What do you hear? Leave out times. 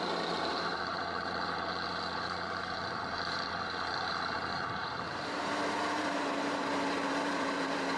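Massey Ferguson 1200 articulated tractor's Perkins six-cylinder diesel running steadily under load while pulling a four-furrow plough. Its pitch and loudness shift abruptly a couple of times.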